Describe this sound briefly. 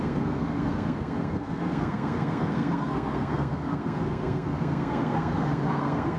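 Steady din on a railway platform around a JR West 221 series electric train, with a low hum.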